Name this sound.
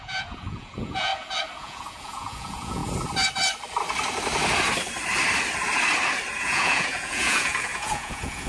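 train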